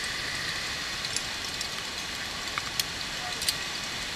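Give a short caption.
Steady even hiss of wet rainforest ambience, with a few light clicks scattered through it.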